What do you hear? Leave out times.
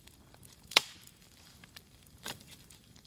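Sharp, irregular cracks of wood among faint scattered ticks.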